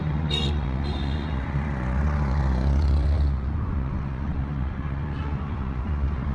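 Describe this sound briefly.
Heavy road traffic of cars, motorcycles and trucks passing: a steady, loud rumble of engines and tyres.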